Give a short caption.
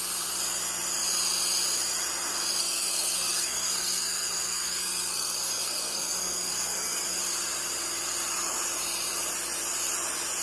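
Kärcher 1700 PSI electric pressure washer running steadily, with a constant hum, its jet of water hissing against an upturned canoe hull.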